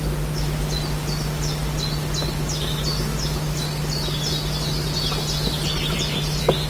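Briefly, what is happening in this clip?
A small songbird singing in the background.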